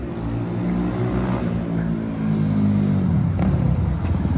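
Kayo K6 250 dirt bike's single-cylinder four-stroke engine running as the bike rides closer, growing louder. About three seconds in, the engine note falls to a low, even pulsing as the throttle closes.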